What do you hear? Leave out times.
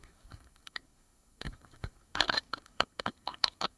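Rain pattering close to the microphone, heard as irregular sharp taps and crackles of drops striking the camera housing and the kayak.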